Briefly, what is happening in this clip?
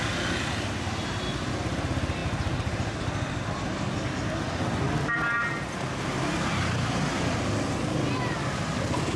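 Motor scooter and motorbike traffic passing close by, engines running steadily.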